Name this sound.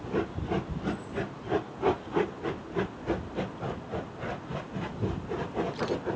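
steam locomotive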